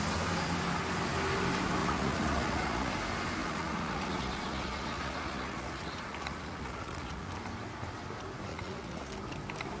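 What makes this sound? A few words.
car engine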